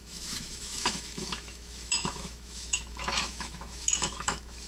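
Metal spoon stirring a thin soy-based dipping sauce in a small ceramic bowl: a soft swirling sound, with a few sharp clinks of the spoon against the bowl in the second half.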